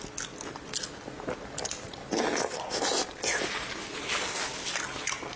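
Close-miked wet chewing and mouth smacks of soft pig brain in spicy chili oil, a quick run of short sharp clicks, louder and denser about halfway through.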